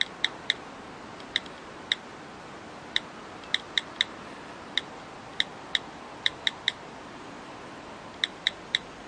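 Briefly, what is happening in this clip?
iPhone on-screen keyboard key clicks as text is typed into a login form.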